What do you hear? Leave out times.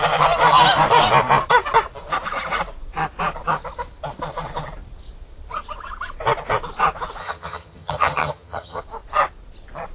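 Geese honking, many calls overlapping in a dense chorus.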